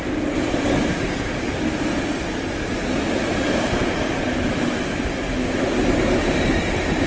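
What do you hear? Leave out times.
A train running past, a steady, continuous rail noise that holds at an even level throughout.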